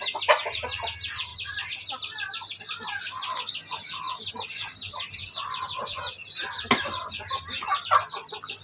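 Chickens clucking in short calls over a steady, rapid high-pitched chirping, with a sharp knock about six and a half seconds in.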